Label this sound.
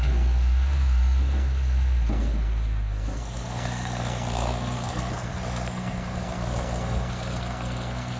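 diesel engine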